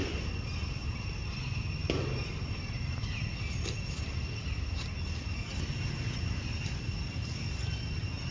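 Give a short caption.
Outdoor ambience of insects droning in two steady high tones over a constant low rumble.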